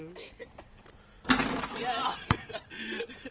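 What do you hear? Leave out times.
A basketball bouncing on concrete: a string of short, irregular thuds as it is dribbled.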